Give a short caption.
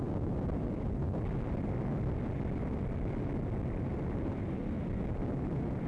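ATV engine running under way along a gravel trail, a loud, steady, even noise with no letup.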